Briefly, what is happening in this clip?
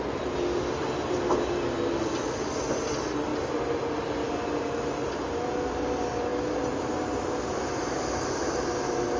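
Fendt 822 Vario tractor pulling a loaded dump trailer, its diesel engine running steadily under load with a whine whose pitch drifts up and down. A few single sharp clanks come through.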